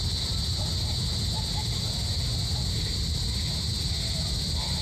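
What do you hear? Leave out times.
Steady chorus of insects, a continuous high-pitched trill that never lets up, over a low rumble.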